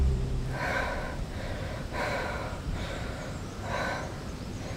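A young woman breathing heavily through her mouth, out of breath: several audible breaths about a second and a half apart.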